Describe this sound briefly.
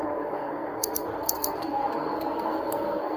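2018 RadRover electric fat-tire bike ridden slowly.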